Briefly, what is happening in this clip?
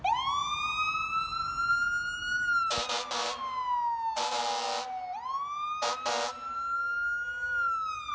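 Fire engine siren wailing.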